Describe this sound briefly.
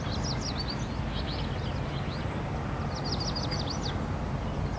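Songbirds singing in short, rapid trilled phrases that come one after another with brief gaps, over a faint steady low hum.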